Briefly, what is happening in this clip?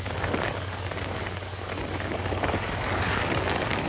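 Side-by-side UTV engine running steadily with a constant low hum while driving along a dirt track, with wind buffeting the microphone.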